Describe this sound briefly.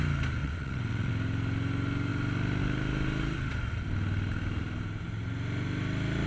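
Harley-Davidson V-twin motorcycle engine under way on the road.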